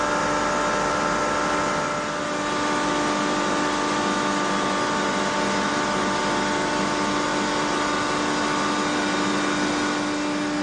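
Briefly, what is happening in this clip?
Sabroe SAB 163 BF ammonia screw compressor, driven by a 90 kW, 2960 RPM electric motor, running steadily at full (100%) capacity. It makes a loud, even drone with one strong low tone and several fainter higher tones that hold steady.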